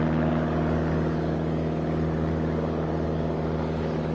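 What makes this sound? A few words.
floatplane engine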